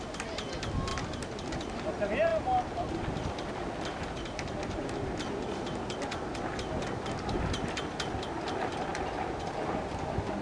Overijse, Belgique - Strong wind
A strong wind blows in the boat matts. The sails make caracteristic noises.
Overijse, Belgium, 4 September 2016